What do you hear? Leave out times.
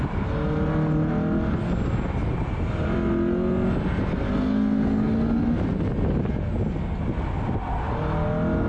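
Honda car's engine revving hard, its pitch climbing and dropping back again and again as the car accelerates and backs off through the cones, over a steady road rumble.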